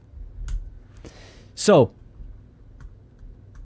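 A few light clicks on a desk computer, spread through the pause, as the presentation slide is advanced. A short breath, then the loudest sound: the presenter saying "So" about two seconds in.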